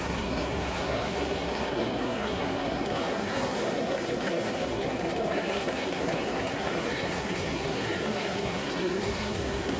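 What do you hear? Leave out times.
Freight train of covered hopper cars rolling steadily past, steel wheels rumbling and clacking on the rails, with a steady humming tone under it.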